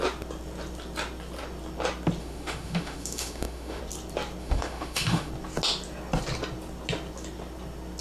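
Close-miked eating sounds: irregular clicks, smacks and crackles of chewing fried chicken while pulling it apart by hand. The sharpest click comes a little past the middle.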